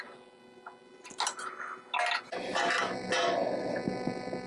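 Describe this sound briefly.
Metal clinking and scraping as a mower muffler, its bracket and its bolts are fitted by hand on a small engine, in short clusters of clicks, over a steady electrical hum.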